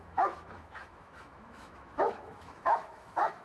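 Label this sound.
dog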